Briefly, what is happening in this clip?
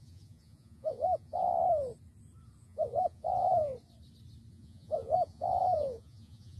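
Spotted dove cooing: short coos that fall in pitch, mostly in pairs.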